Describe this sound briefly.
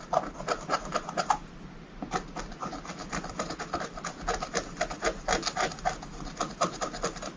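Wooden stylus scratching the black coating off a scratch-art sheet: quiet, quick little scratching strokes, with a few short pauses.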